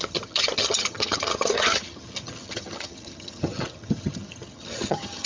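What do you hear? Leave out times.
People eating at a table: chewing and crunching.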